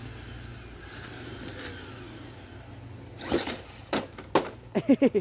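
Traxxas Maxx RC monster truck running on pavement, then crashing into a curb about three and a half seconds in with a few sharp knocks as it tumbles. A quick run of short whines that rise and fall follows.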